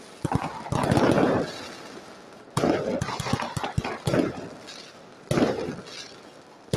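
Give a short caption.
Fireworks exploding overhead: about seven loud bangs at irregular intervals, each trailing off in a long echoing rumble.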